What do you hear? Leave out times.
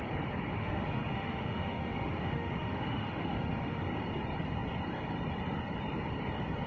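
Waterfall: a steady rush of falling water, unchanging throughout.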